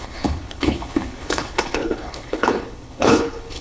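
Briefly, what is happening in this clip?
Irregular clinks, knocks and scrapes of metal on metal as a C5 Corvette's aluminum cylinder head is shifted and worked down onto the engine block.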